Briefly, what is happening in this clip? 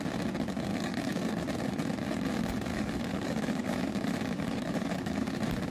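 Fireworks finale barrage: many aerial shells bursting at once, their reports merging into one continuous loud rumble.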